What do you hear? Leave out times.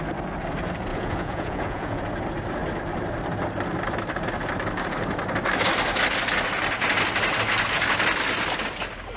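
Automatic car wash heard from inside the car.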